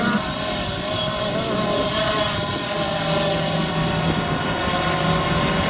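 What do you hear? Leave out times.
DJI Phantom 2 Vision quadcopter's four electric motors and propellers spinning up.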